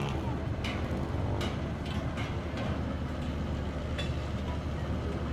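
Repeated metal clanks and knocks of steel pipe shelter frames being pulled apart and dropped, over the steady running of a heavy vehicle's engine.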